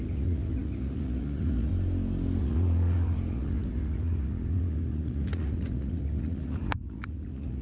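An engine running steadily in the background, a low, even hum, with a few light clicks about two-thirds of the way through.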